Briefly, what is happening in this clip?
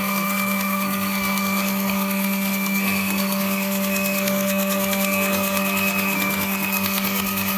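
Milking machine's vacuum pump running with a steady motor hum and hiss.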